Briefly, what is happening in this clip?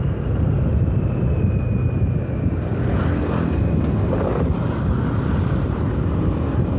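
Motorcycle riding along a concrete road, heard from the rider: steady engine, tyre and wind noise.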